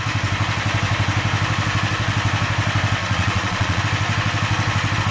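Small sawmill's engine running steadily at idle with an even, rapid low pulse.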